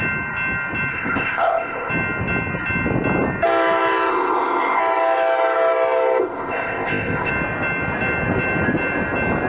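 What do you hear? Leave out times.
Grade-crossing bell ringing steadily while an approaching Coaster commuter train sounds its horn for the crossing in the long, long, short, long pattern.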